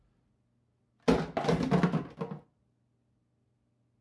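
Plastic dishes dumped into a stainless steel sink, clattering loudly for about a second and a half.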